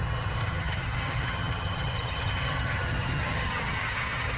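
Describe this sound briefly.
Align 450-class electric RC helicopter spooling up.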